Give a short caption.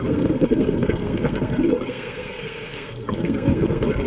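Scuba diver breathing through a regulator underwater.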